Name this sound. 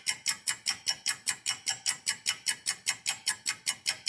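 ticking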